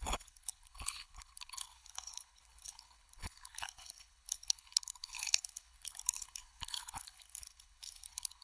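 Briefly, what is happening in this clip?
Wet chewing and mouth sounds right at a binaural microphone's ear.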